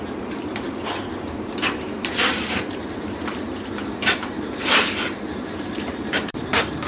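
Steel spoon scraping and pressing soft cooked lentils through a stainless steel mesh strainer, in a series of irregular short scrapes.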